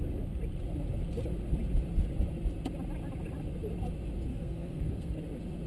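Steady low rumble in the cockpit of an Airbus A340-300 rolling out after landing, slowly fading as the aircraft slows and turns off the runway. A light click about two and a half seconds in.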